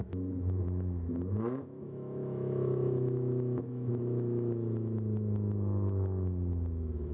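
Volvo 740's red-block four-cylinder engine heard from inside the cabin, accelerating hard through the gears on a new 2.5-inch side-exit exhaust with a flex pipe and resonator. The revs climb and fall away at a gear change about one and a half seconds in, then the engine pulls on strongly.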